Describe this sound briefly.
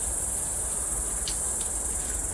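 A steady high-pitched chorus of insects chirring in the grass, with a few faint clicks of a metal spoon against a steel pot.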